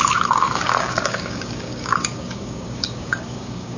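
Brewed tea poured from a plunger tea press into a glass cup: a steady pour for the first second or so that thins out into scattered drips as the last of the tea drains from the press.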